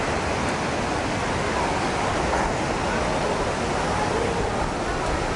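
Steady rushing noise of wind on the camera microphone, with an uneven low rumble.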